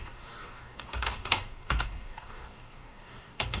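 Computer keyboard being typed on: a handful of separate, unevenly spaced keystrokes as a short command is finished and entered.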